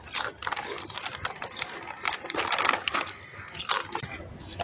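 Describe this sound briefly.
Crunchy potato chips and cheese puffs being bitten and chewed, with crinkling of foil snack packets. The sound is a run of short, irregular crackles and crunches.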